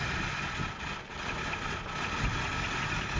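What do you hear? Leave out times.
1984 Ford Thunderbird's 5.0 V8 running on fuel poured down its intake.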